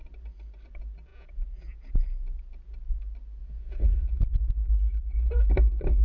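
Cyclocross bike ridden over bumpy grass, heard from a camera mounted on the handlebars: a low rumble of wind and vibration, with sharp knocks and rattles as the bike jolts. It gets louder and the knocks come more often from about four seconds in.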